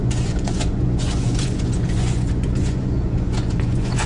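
Scattered light crinkles and clicks from handling a foil-lined baking tray of crumb-coated chicken, over a steady low hum.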